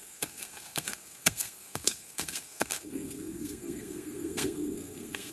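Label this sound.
digging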